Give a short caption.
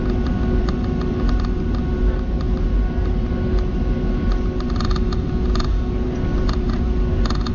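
Steady rumble of engines and airflow inside an Airbus A320neo's cabin, with a few steady hum tones.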